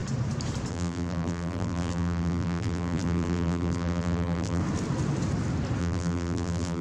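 Steady low background rumble of outdoor ambience, with scattered faint clicks and rustles.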